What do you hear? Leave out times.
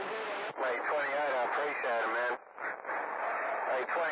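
Voices of distant CB stations received over skip, heard through a 12-volt mobile CB radio's speaker and too garbled to make out words.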